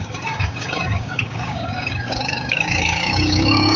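Motorcycle engine running with road and traffic noise, heard from the back of the moving bike, growing louder near the end.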